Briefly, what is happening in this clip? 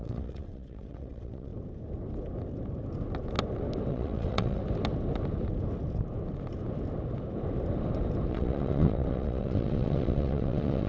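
Mountain bike riding fast over a rough, rocky dirt trail: steady wind rumble on the microphone and tyre noise, broken by frequent sharp rattles and clacks from the bike jolting over stones and roots.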